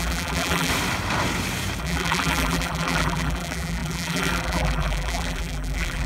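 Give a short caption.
Blue plastic tarp rustling and crinkling in uneven surges as it is dragged out and spread over grass.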